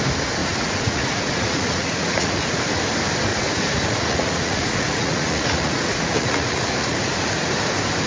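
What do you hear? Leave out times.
Fast, turbulent mountain river rushing steadily over rocks.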